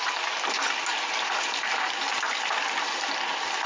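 Food deep-frying in hot oil: a steady sizzle packed with quick crackles and pops.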